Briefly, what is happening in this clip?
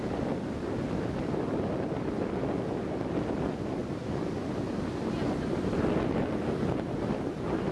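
Storm wind buffeting the microphone over heavy surf breaking on the shore, a steady rushing roar.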